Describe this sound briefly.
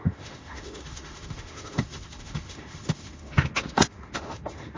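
Scattered clicks and knocks of a fork and hands working minced meat in a plastic bowl.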